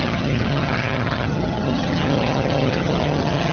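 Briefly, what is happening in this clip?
Propeller engines of a Nord 3202 trainer and a Cri-Cri micro twin flying past together in formation: a steady droning whose pitch slowly sweeps down and back up as the aircraft pass.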